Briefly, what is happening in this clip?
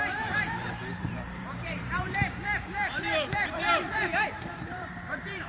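Several men's voices shouting and calling over each other during a football drill.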